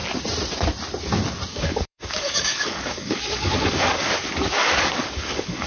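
Goats bleating in short calls, with a loud burst about four and a half seconds in. The sound cuts out completely for a moment a little over one and a half seconds in.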